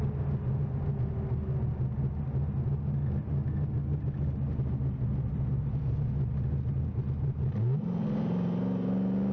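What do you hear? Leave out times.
LS1 V8 engine of an LS-swapped Mazda RX-7 FD, heard from inside the cabin at parade-lap pace.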